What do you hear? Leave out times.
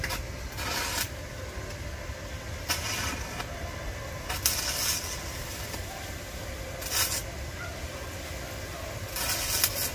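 Steady low rumble of wind buffeting the microphone, with several short bursts of hiss scattered through it.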